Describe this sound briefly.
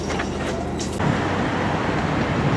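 Steady distant rumble of trains running through a large railway yard, mixed with city traffic noise.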